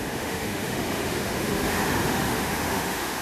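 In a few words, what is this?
ocean waves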